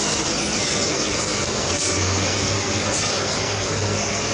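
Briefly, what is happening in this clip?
A steady engine hum of an idling truck.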